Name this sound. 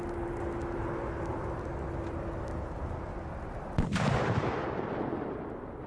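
firecracker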